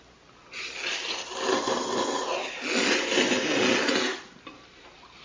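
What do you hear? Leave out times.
A man loudly slurping a long mouthful of kalguksu (knife-cut wheat noodles) straight from the bowl.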